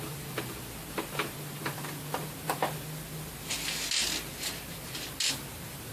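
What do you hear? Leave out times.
Scattered small clicks and taps of a screwdriver working the screws out of a laptop's plastic bottom covers, and tiny screws being set down on a table.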